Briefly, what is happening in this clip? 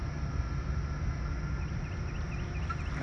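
A steady low hum runs throughout.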